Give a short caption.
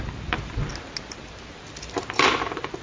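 Tiny eyeglass-repair flathead screwdrivers clicking against a small plastic lighter-socket guide as they pry at its locking tab: a few faint scattered clicks.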